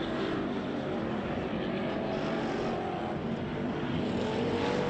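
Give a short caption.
Engines of several Pro Lite short-course off-road race trucks revving as they race, their pitch rising and falling.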